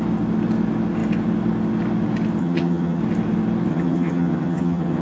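Silicone spatula stirring a thick, stringy cheese sauce in a skillet: soft squishing with scattered small clicks, over a steady low hum.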